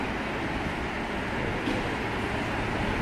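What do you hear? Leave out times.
City street ambience: a steady low rumble of traffic.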